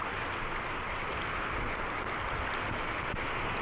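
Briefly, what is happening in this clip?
Steady rush of wind and choppy lake water.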